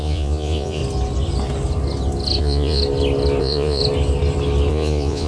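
Rural outdoor ambience: a steady low rumble with a run of short, high-pitched chirps from about two seconds in, and fainter chirping before it.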